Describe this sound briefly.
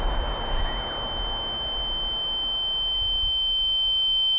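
Street noise with a low traffic rumble fades away as a steady high-pitched ringing tone takes its place.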